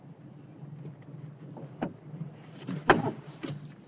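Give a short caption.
A solitary-confinement cell door being shut and latched: a run of sharp knocks and clacks.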